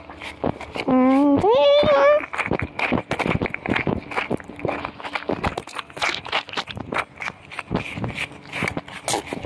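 Footsteps through grass, many short rustling steps, with a loud call about half a second in that rises in pitch and lasts about a second.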